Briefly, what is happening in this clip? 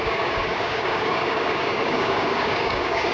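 Passenger train in motion, heard from inside a coach by an open window: the steady running noise of the wheels on the rails.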